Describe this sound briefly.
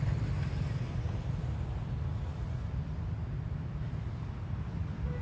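Steady low rumble of road traffic, with motorbikes and cars passing on the road.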